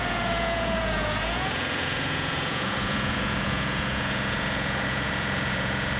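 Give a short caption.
A John Deere compact tractor's diesel engine running steadily while its front-end loader bucket pushes against a tree trunk.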